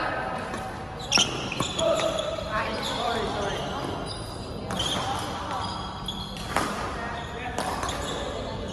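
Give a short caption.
Badminton doubles play in a large echoing hall: scattered sharp cracks of rackets hitting the shuttlecock, with footsteps and shoe squeaks on the court floor, over a steady murmur of voices from the hall.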